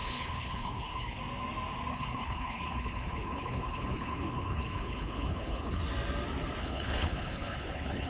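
Double-deck electric suburban trains on the line: one runs along the platform and away with a steady rumble of wheels and a steady high whine, and a Waratah train comes in near the end.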